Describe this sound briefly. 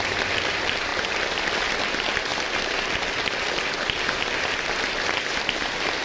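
Audience applause.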